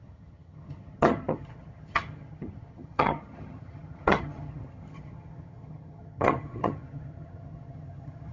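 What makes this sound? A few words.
wood knocking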